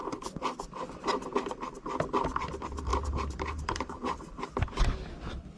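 Small precision screwdriver turning tiny screws into the plastic chassis of an Axial SCX24 1/24-scale crawler: a faint, irregular run of small clicks and scratches from the bit and the screw, with a brief low hum in the middle.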